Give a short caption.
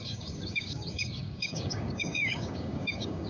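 Red-vented bulbuls calling.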